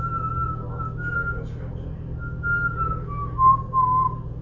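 A man whistling a slow tune, with held notes that step up and then drift down near the end.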